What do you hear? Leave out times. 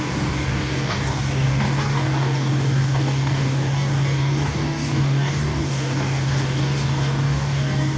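Diesel engine of a CAT 307.E2 mini excavator running steadily under hydraulic work as the machine swings and dumps an uprooted tree.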